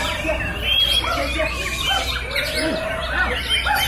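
Several caged white-rumped shamas (murai batu) singing at once, a dense tangle of overlapping whistles and chirps.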